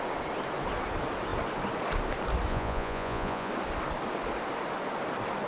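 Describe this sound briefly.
Steady rushing of a fast-flowing stream's water.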